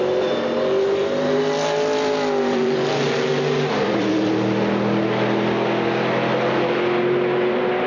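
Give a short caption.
Sauber Mercedes C11's twin-turbo Mercedes M119 V8 at racing speed, the engine note climbing through the gears with drops at each upshift.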